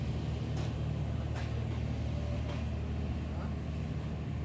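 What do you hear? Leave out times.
Passenger train coaches rolling past at low speed: a steady low rumble and hum, with scattered sharp clicks from the wheels over the rail joints.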